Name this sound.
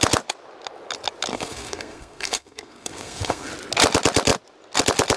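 submachine gun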